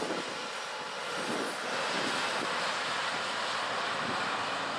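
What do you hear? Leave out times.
A diesel rail track-tamping machine passing on the track, its engine running with a steady drone and its wheels rolling on the rails.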